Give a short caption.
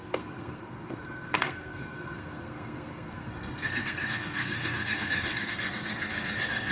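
Hand wire brush scrubbing a fresh gasless flux-core MIG weld on thin galvanized steel, cleaning off the slag.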